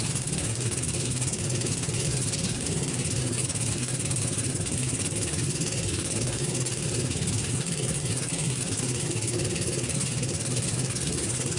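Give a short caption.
Outrigger boat's engine running at a steady speed, loud and unchanging throughout.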